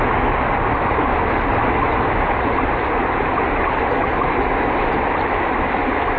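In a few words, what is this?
river water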